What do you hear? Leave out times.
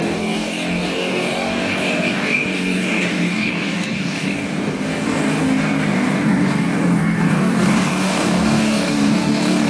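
Several dirt go-kart engines running at racing speed, their pitch rising and falling as the karts lap the track.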